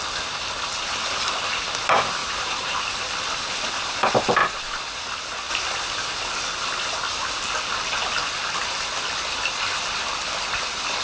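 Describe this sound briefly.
A steady hiss of running water, with several sharp snaps as green leaf strips are split and handled by hand.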